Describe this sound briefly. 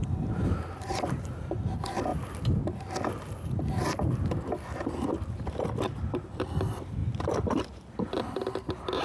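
A hand blade shaving a wooden mallet handle clamped in a draw horse.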